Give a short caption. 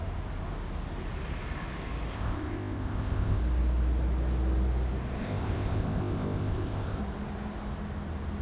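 Road and traffic noise heard while cycling.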